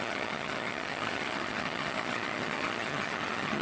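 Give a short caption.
Terraplane TD38 compact tractor's diesel engine running as it drives along a dirt driveway, growing a little louder as it approaches.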